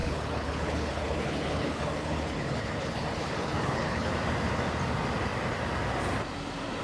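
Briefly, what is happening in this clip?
Heavy diesel trucks and trailers driving by at low speed, with steady engine hum and tyre noise over road traffic.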